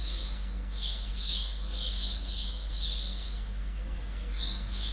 Cahors, Rue du Portail Alban.
Birds and Bells, a few cars.
Cahors, France, 12 June, ~08:00